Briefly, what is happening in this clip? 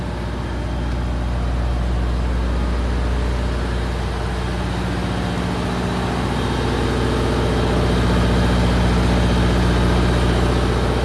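Semi-truck diesel engine idling, a steady low hum.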